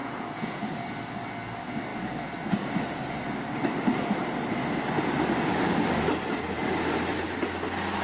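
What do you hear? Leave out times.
JR Central KiHa 11 series diesel railcars passing over a level crossing.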